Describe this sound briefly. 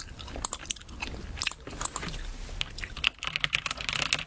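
Close-up chewing of Haribo mini gold-bear gummies, with wet chews and bites, mixed with keystrokes on a brown-switch mechanical keyboard. The keystrokes are quiet clacks typed in runs.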